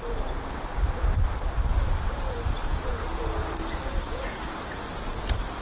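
Small songbirds giving short, high, thin calls, several in quick succession with a drawn-out high whistle or two, over a steady low rumble of wind on the microphone.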